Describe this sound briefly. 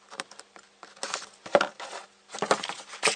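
Cardboard box and paper leaflet being handled and opened.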